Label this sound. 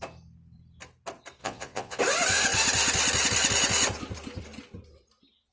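lawn mower engine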